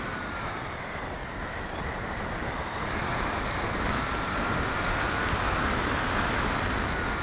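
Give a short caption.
Multiplex FunJet electric RC jet in flight, heard from aboard: heavy wind rush on the microphone with the brushless motor and propeller whining, its pitch gliding and holding as the throttle changes.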